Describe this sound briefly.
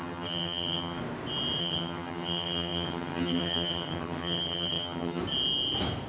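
Door-closing warning on a CSR Zhuzhou AMY light-rail train.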